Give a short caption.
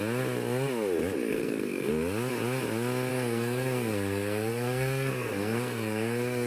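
Two-stroke chainsaw ripping lengthwise along a very large log, running continuously under heavy load. Its engine pitch repeatedly sags and climbs back as the bar is worked through the cut.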